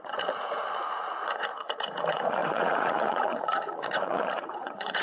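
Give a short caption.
Scuba diver breathing underwater through a regulator.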